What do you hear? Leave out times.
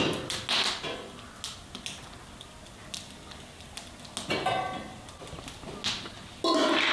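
Enamel cookware and kitchen utensils being handled and set onto wooden shelves and hooks: scattered knocks and clinks.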